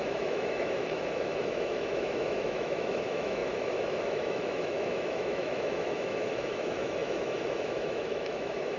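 Hair dryer blowing air through a steel pipe into a charcoal-briquette furnace: a steady rushing noise of the blower and the forced-draught fire, with no let-up, while aluminium melts in the crucible.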